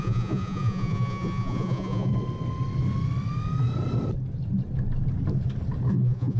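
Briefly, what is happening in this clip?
Motor of a fishing reel whining as it winds line in against a heavy fish.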